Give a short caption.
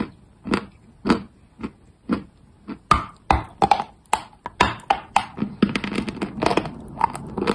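Chalk being bitten and chewed.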